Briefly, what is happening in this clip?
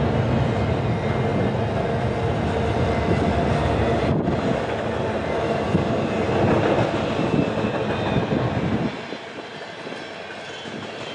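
Double-stack intermodal container cars rolling past: steel wheels running and clacking on the rails, with a steady thin squeal from the wheels.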